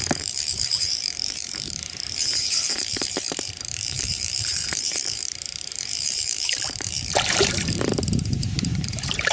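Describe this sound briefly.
Spinning fishing reel cranked steadily, winding in a hooked pike.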